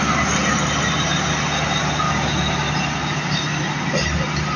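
Steady low rumble and hum of a slow-moving passenger train, with no sudden knocks.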